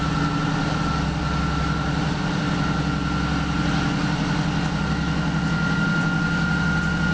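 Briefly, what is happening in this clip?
Class 156 diesel multiple unit under way, heard from inside the carriage: the steady drone of its diesel engine and drive over the running rumble of the wheels on the rails.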